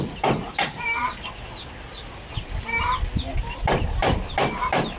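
Hammer blows driving nails on a roof: a few single strikes, then a steady run of about three blows a second from about three and a half seconds in. Hens cluck in between.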